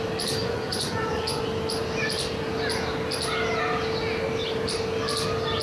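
A steady hum with a sharp regular ticking about twice a second, and faint bird chirps over it.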